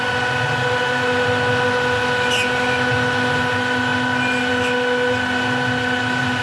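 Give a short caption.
CNC router spindle running at a steady pitch, a whine of several steady tones, as it mills a wooden blank turning on the rotary axis, over a low rumble of the cut.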